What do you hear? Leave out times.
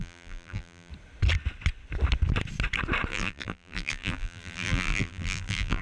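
Shallow surf sloshing and splashing around a diver's legs, with many irregular knocks and scrapes from gear and footsteps as the diver wades out and walks over wet seaweed and sand.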